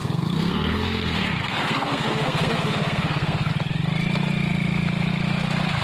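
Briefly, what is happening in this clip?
125cc single-cylinder motorcycle engine running and being revved up and down as the bike is pushed through a shallow river, with water splashing around the rear wheel.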